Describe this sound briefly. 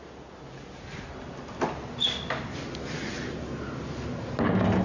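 Scattered knocks, clicks and rubbing of a handheld phone being carried while someone walks through a house.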